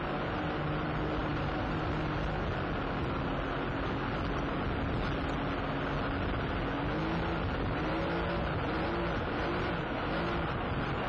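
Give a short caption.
Outboard engines of a rigid inflatable lifeboat running at speed, under a heavy rush of wind and spray on the microphone as the boat crashes through waves.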